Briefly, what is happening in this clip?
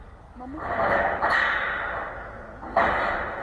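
Spectators at a baseball game cheering and shouting in three swells.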